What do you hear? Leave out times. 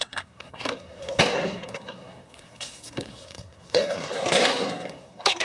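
Heavy squared southern yellow pine cant being turned and shifted on a portable bandsaw mill's steel bed and log stops: scattered wooden knocks and metal clinks.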